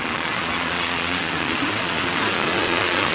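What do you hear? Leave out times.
Street traffic on a camcorder's microphone: a steady wash of cars and buses with engines running.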